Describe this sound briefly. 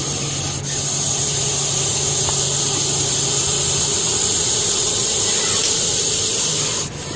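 Russell's viper hissing steadily in long hisses, each broken by a short pause for breath.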